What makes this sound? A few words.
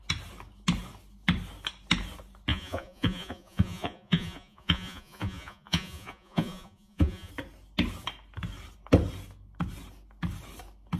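rolling pin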